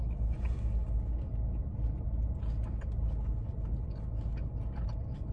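A person biting into and chewing a soft carne asada street taco dressed with salsa: quiet, irregular wet chewing clicks over a steady low background rumble.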